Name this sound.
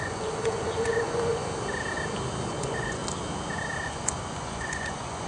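cricket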